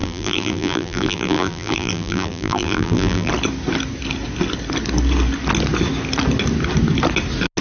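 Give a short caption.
A macaron being bitten and chewed: its crisp shell crackles in many small, sharp, irregular crunches, with soft chewing in between.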